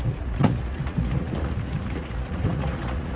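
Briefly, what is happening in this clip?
Dump truck with its bed raised, emptying a load of earth: a steady diesel engine rumble under the patter and crackle of soil pouring out.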